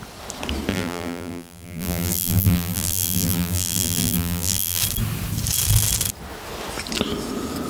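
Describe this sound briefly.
Straight razor scraped in short strokes close to the microphone in a mock shave. The strokes come in quick irregular runs, with brief pauses between the runs.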